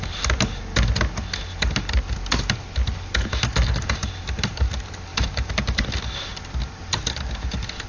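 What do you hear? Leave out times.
Typing on a computer keyboard: a faint, irregular run of key clicks as code is entered.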